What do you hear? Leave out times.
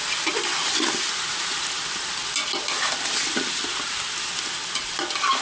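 Chicken pieces frying in oil with a steady sizzle as they are fried down with green chili, ginger and garlic paste, while a slotted metal spoon stirs them and clinks and scrapes against the metal pot at irregular moments.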